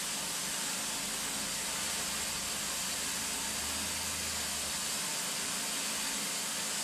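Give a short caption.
Oxy-fuel cutting torch on a CNC table: the preheat flame hisses steadily.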